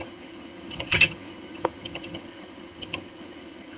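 Scattered clicks of a computer mouse and keyboard, with one louder click about a second in, over a steady low hum.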